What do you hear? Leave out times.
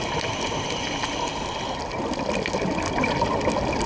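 Scuba breathing through a regulator underwater.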